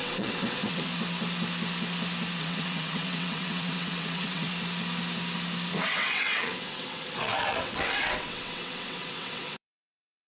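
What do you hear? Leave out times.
DMG Mori DVF 5000 CNC machining centre running a tool-measuring cycle on a Renishaw RTS tool setter.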